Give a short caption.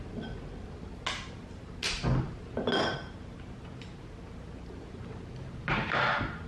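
Scissors snipping open a chew bar's plastic wrapper.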